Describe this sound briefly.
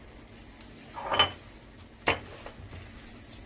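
Hands working flour into mashed potato in a glass bowl: faint mixing sounds over a steady low hum. There are a few sharp knocks against the bowl.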